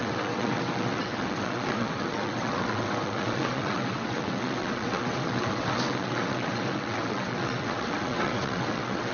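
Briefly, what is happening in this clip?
Cottonseed oil mill machinery running steadily: a dense, even mechanical drone with a hum of several steady tones underneath.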